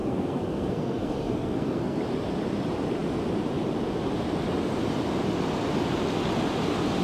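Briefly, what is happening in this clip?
Ocean surf breaking and washing on the beach, a steady rush with wind buffeting the microphone.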